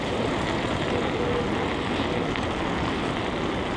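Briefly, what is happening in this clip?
Steady rushing noise of a bicycle ride: wind on the microphone and the rolling of the tyres, with a few faint clicks.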